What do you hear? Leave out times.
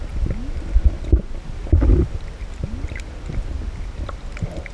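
Underwater sound just below the surface: uneven low water rumbling and sloshing with scattered sharp knocks and pops, which the uploader says come from the small territorial reef fish attacking the camera to defend its patch of coral.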